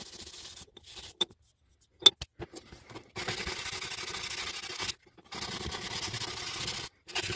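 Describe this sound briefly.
Sandpaper rubbed by hand over small pieces of mahogany in short back-and-forth strokes, with a couple of brief pauses.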